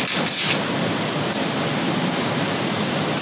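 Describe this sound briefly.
Sheet of printer paper rustling as it is handled against a whiteboard.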